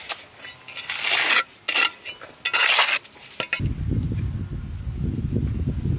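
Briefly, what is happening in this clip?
Insects buzzing steadily throughout, with scattered sharp clinks and taps of hard objects.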